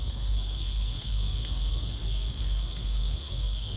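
Insects chirring steadily and high-pitched, with a run of rapid pulses in the first second or two, over a faint low hum.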